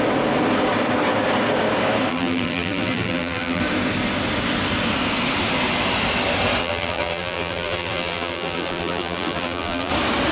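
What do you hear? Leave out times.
Twin-engine turboprop plane's engines and propellers running loud as it rolls up the runway after touchdown and taxis onto the apron. The roar stays steady.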